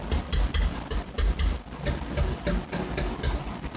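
A wire whisk clicking against the side of a mixing bowl while whisking liquid egg-custard filling: a fast, even run of light clicks, about three or four a second, with soft low knocks, dying away near the end.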